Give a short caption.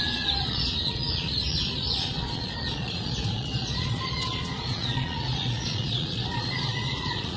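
A brood of young chickens peeping all together in a dense, continuous chorus of high, downward-slurred cheeps.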